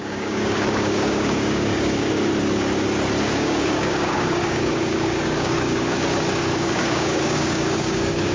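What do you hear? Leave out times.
ATV engine running at a steady cruising pace, heard up close from the rider's seat.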